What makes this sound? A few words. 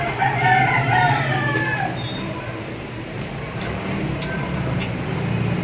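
rooster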